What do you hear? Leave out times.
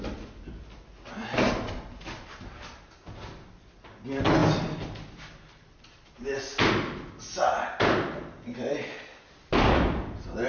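Thick plywood wall panel knocking and thudding against wooden framing as it is pushed and worked into a groove, about a dozen sharp knocks spaced unevenly.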